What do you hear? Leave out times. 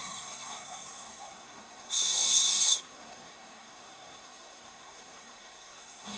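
Scuba diver breathing through an open-circuit regulator underwater.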